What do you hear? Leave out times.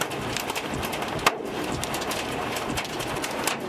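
Heavy rain mixed with hail.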